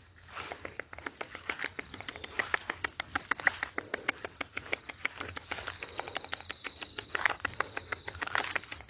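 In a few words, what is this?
rustling vegetation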